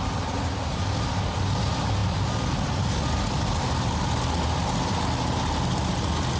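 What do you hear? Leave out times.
Monster truck engine revving hard during a donut run.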